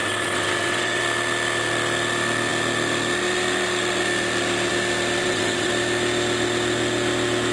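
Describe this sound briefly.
Black & Decker jigsaw running at a steady speed, its blade cutting along a straight line through a wooden board.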